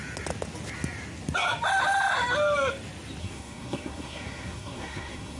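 A rooster crows once, a call of about a second and a half starting about one and a half seconds in and ending on a falling note. Faint clucks and a few clicks come before and after it.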